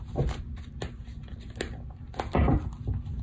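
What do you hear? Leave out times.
A deck of tarot cards being handled and shuffled: scattered taps and clicks of cards.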